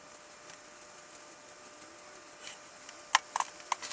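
Sharp clicks and light knocks of painted cast-iron vise parts being handled and set down on a wooden bench: a faint click near the start, then a quick cluster of about six in the last second.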